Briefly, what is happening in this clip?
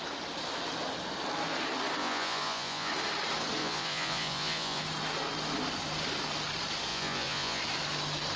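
Water jet spraying hard onto a car's bodywork and glass, a steady hiss and spatter that rises and falls a little as the spray moves across the panels.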